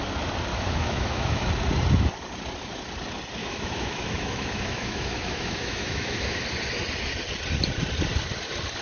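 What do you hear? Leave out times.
Street traffic.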